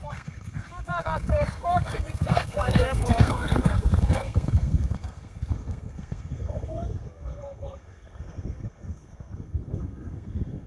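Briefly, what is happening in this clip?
Two racehorses galloping on a dirt track.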